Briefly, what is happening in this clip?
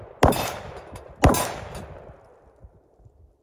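Glock 17 9mm pistol firing at AR500 steel targets.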